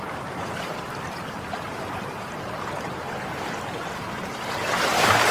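Ocean surf washing onto a beach, a steady rush of water that swells louder about five seconds in as a wave breaks.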